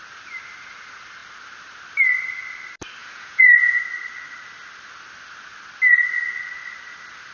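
Serotine bat calls brought down into the audible range: four whistle-like chirps, each a quick downward sweep settling into a steady high tone that trails off over about a second, over a steady hiss. A single sharp click comes about two and a half seconds in.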